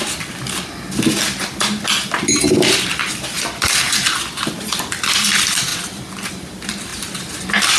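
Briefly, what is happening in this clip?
Paper squares rustling and crinkling as they are scrunched by hand and pushed down onto a metal ticket spike, with scattered light clicks and taps from the metal spike and base.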